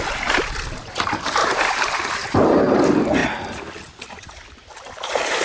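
Splashing in shallow river water as a hooked grass carp thrashes at the surface, with a louder burst of splashing about two seconds in and another near the end.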